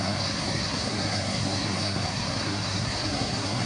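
Hitachi ZX210 excavator's diesel engine running with a steady low drone as the boom and arm are moved.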